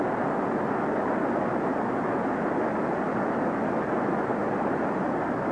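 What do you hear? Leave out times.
Steady, dull rushing jet-aircraft noise with no distinct engine tone, cut off above the mid range as on an old recording.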